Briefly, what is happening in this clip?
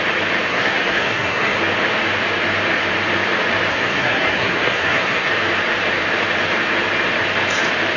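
Metal lathe running steadily while a center drill in the tailstock is fed into the spinning workpiece.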